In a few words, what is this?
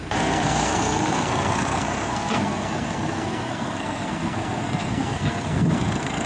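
tractor engine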